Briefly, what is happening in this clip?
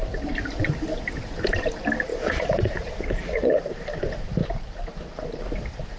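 Muffled underwater sound of a diver moving through still, murky pond water: faint gurgling and sloshing with many scattered small clicks and soft knocks.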